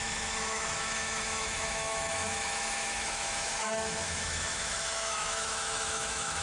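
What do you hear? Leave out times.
CNC router spindle running at a steady high-pitched whine as a small end mill carves a spiral rope twist into a wooden baluster.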